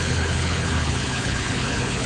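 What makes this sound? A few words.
machine hum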